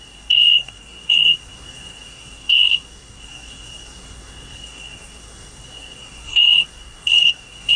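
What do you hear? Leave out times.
Cricket chirping.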